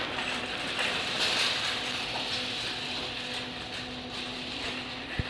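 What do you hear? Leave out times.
Metal shopping cart rattling as it is pushed along a hard store floor, with a steady low hum underneath. A few dull thumps come through.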